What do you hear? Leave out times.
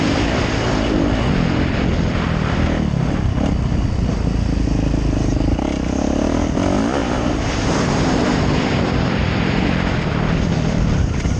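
Yamaha YZ450F dirt bike's 450 cc single-cylinder four-stroke engine revving up and down as it is ridden, with wind rushing over the helmet camera's microphone.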